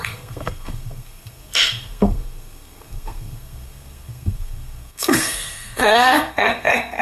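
Soft mouth clicks and lip smacks as the last mouthful of food is finished, with one sharper click about one and a half seconds in. Near the end a woman laughs loudly.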